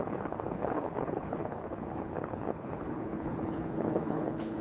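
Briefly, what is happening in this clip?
City street traffic heard from a bicycle.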